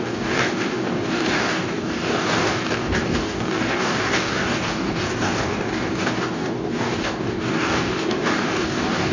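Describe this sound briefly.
Plastic zip-top bag crinkling and rustling in irregular bursts as it is handled while cooked chicken is pulled apart by hand.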